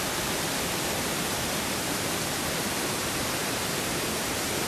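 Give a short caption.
Fast-flowing river with white water, rushing steadily as a dense, even noise.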